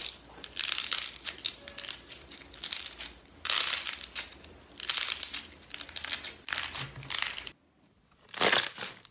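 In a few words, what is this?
slime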